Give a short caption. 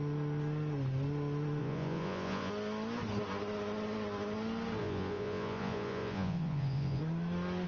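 Hyundai Accent rallycross car's engine driven hard at race pace, heard from inside the stripped cabin. The engine note climbs and drops over and over, with sharp dips as the throttle comes off.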